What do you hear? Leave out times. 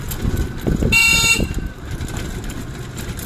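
Ride on a small open handlebar-steered passenger vehicle along a rough village lane.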